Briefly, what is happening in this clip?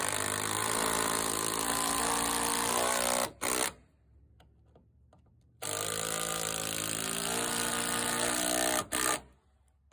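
Makita XGT 40V cordless impact driver driving GRK RSS structural screws into a timber beam.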